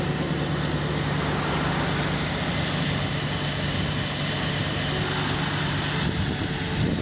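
1970 Ford F-100 pickup's engine idling steadily, with two short louder moments near the end.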